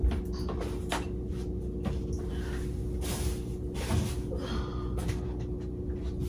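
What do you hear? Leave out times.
Scattered light knocks, clicks and rustles of food containers and kitchen items being handled.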